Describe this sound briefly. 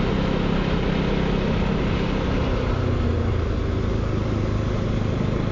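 Bajaj Pulsar NS200's single-cylinder engine running under way on a ridden motorcycle, over a steady rush of wind and road noise.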